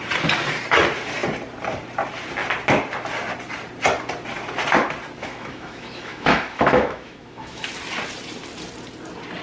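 Large cardboard pizza box being handled and opened and the pizza slid out of it: a series of knocks, scrapes and cardboard rustles, the loudest pair about six and six and a half seconds in.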